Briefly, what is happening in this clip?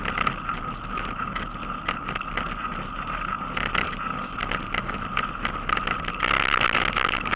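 Wind buffeting and road rattle on the microphone of a camera carried on a moving bicycle riding on tarmac: a steady rush with constant irregular knocks, swelling louder a few times.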